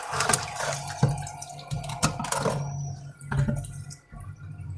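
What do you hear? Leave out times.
A small plastic bucket scooping catfish and shallow water from a drum: irregular splashing and dripping, with several sharp knocks of the bucket against the drum.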